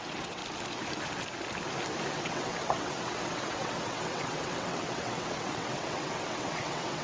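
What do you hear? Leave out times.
Steady rush of flowing river water, with a thin high insect drone running through it.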